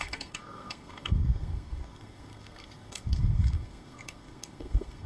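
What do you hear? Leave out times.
Scattered light clicks and taps of small plastic toy parts being handled and fitted, with a few dull low bumps.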